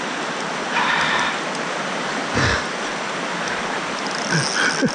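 Steady rush of a river's current over stones. Near the end, a man's voice gives a few short, sharp falling exclamations, the loudest sounds here.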